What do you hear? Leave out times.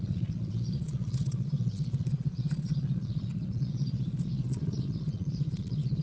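An engine running steadily, a low even drone, with light snapping and tearing of fresh bamboo shoots being peeled by hand.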